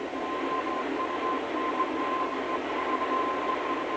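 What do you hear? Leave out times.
Steady hiss with a thin, steady high tone held through it.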